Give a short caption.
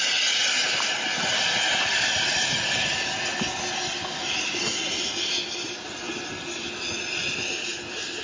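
Narrow-gauge steam locomotive Palmerston, an 1864 George England 0-4-0 saddle tank.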